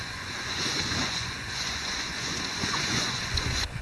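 Wind noise on the microphone: a soft, unsteady rush with no distinct events.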